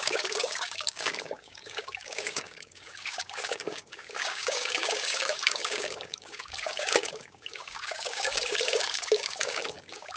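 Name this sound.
water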